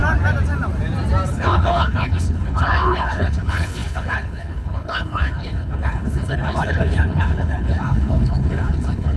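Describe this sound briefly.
1934 Blackpool open-top boat tram running along the track, a steady low rumble, with passengers chattering throughout.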